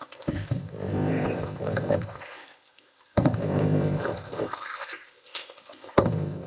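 A small fishing boat knocking and rocking as it is moved on the water. There are three bouts about three seconds apart, each setting off a couple of seconds of rustling, scraping noise that fades.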